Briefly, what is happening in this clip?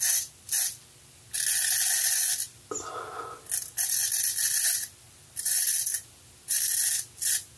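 Straight razor scraping through lathered stubble on the cheek and sideburn.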